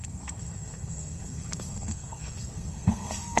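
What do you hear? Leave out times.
A baby macaque clambering along tree branches: scattered small snaps and knocks of twigs and leaves.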